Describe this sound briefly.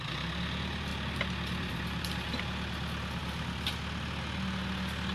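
Case 580K backhoe's diesel engine running steadily while the backhoe digs out roots and branches.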